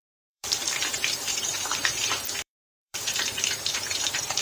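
Chicken wings deep-frying in hot oil: a steady sizzle full of small pops and crackles, cut off twice by brief gaps of total silence.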